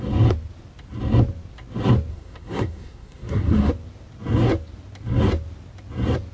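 A small hand file rasping across soft brass in short strokes, about one a second, cutting decorative filework into a pocket knife's spine.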